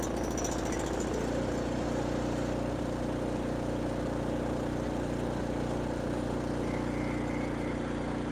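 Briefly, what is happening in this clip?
Briggs & Stratton 1450 Series 305 cc snowblower engine running steadily on its newly fitted replacement carburetor.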